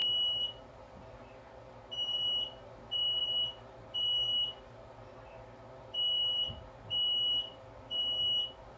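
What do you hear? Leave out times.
Smoke alarm sounding its three-beep evacuation pattern.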